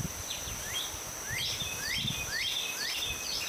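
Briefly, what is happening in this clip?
Songbird singing faintly: phrases of quick, descending chirps repeated several times.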